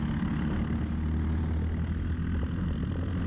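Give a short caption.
Racing kart two-stroke engines at full race pace, heard from on board: a loud, buzzing engine note that rises and falls in pitch as the throttle is opened and lifted through the corners.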